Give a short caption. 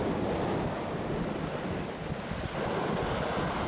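Sea waves breaking and washing against the rocks of a breakwater, with wind buffeting the microphone.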